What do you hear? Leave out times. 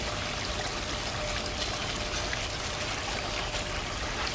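Steady rush of running water, like a stream flowing.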